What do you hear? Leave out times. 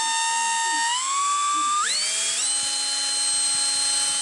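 FEIN ASB18 18V cordless hammer drill running free, its motor whine climbing in steps as the variable-speed trigger is squeezed further.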